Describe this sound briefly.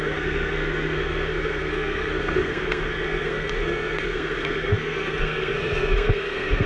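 Heavy rotator wrecker's diesel engine running steadily to drive the boom hydraulics, with irregular low thuds and a few light clicks over it.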